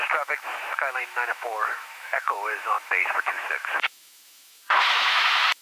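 A voice over an aircraft radio, thin and narrow-band, for about four seconds, then after a short pause a burst of radio static lasting about a second that starts with a sharp crackle and cuts off suddenly.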